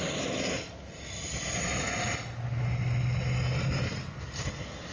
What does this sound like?
Sound effects > Animals
Mules - Mule Breaths, Close Perspective
Recorded with an LG Stylus 2022. A mule, a hybrid crossing sired by a donkey jack to a horse mare, took breaths through its nose.
hybrid, farm, breath, equine, donkey